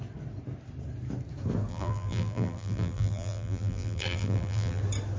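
Gloved hands kneading cookie dough in a glass bowl, firming it with a little added flour: faint soft knocks and rubbing of the dough against the glass, with one clearer knock midway, over a low steady hum.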